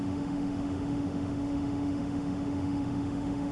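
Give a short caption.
Steady mechanical hum with one constant low tone over a noise bed, unchanging throughout.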